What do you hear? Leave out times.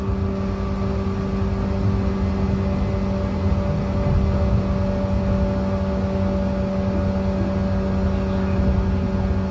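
Running sound inside a JR 415 series 500-subseries electric train's motor car (MoHa 415-507) between stations: wheels rumbling on the rails under a steady electric hum from the motors and gears.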